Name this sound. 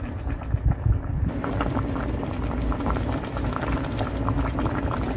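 simmering broth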